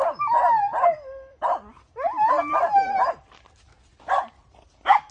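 Dogs, a Finnish Spitz among them, barking at a squirrel up a tree: the hunting bark at treed game. A quick run of high, yelping barks with some whining slides, then a few single sharp barks near the end.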